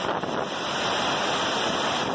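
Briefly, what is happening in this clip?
Flooded rapids and waterfalls of the Iguaçu River rushing in a loud, steady roar of white water.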